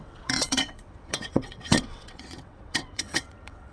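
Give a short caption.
Irregular metallic clinks and taps as a steel square-section tube and a metal square are handled and set down on wooden boards while the tube is marked out, some sharp and some light.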